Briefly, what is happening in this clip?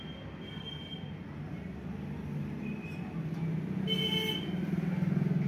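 Road traffic rumbling past.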